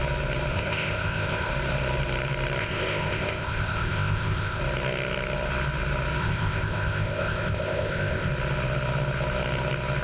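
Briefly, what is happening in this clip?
Biplane's piston engine and propeller droning steadily in flight, with wind rushing over a microphone on the upper wing.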